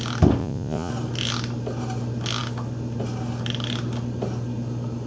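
Ratchet wrench clicking in short bursts, about one a second, as it turns the crankshaft of a 2001 Ford Escape's 2.0L engine by hand through two revolutions to check timing after a new timing belt. A steady low hum runs underneath.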